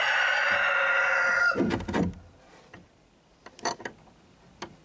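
A rooster crowing: one long crow that ends about two seconds in, followed by a couple of sharp knocks near the end.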